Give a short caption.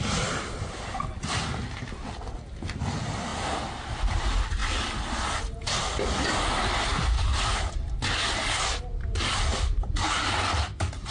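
Hand trowel scraping and smoothing wet cement in repeated strokes, a gritty swish with each pass.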